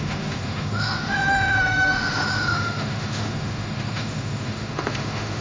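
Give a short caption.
Steady high chirring of crickets.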